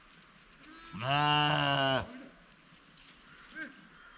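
A sheep bleats once: one long, loud, steady call lasting about a second, starting about a second in.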